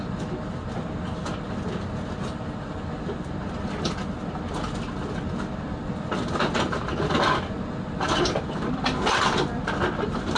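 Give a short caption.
Old computer motherboards knocking and scraping against each other as they are pushed down into a woven plastic sack.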